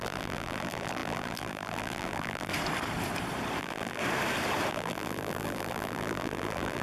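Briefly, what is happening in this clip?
Small ocean waves washing over and around shore rocks, swelling louder a few times, with water splashing as a snorkel diver wades in and swims out on a float tube, kicking his fins.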